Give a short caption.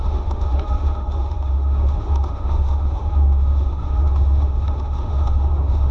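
Steady low rumble of wind on the microphone and tyres rolling on a gravel path, from a mountain bike ridden at speed, with scattered light clicks and rattles from the bike.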